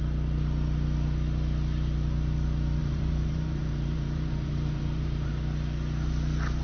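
Steady low background hum, with a few faint high chirps and some light taps near the end.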